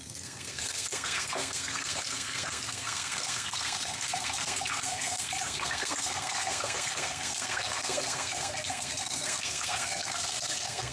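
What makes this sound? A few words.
water tap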